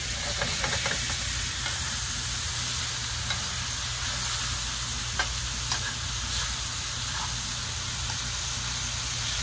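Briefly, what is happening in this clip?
Cubed steak searing in a hot skillet: a steady sizzle, with scattered clicks of metal tongs against the pan as the pieces are turned.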